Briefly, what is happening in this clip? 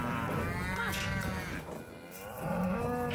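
Calf bawling.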